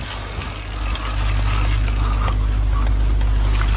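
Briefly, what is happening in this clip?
Open-field outdoor ambience: wind rumbling steadily on the microphone over an even high hiss, with scattered light ticks that fit footsteps on grass as someone walks forward.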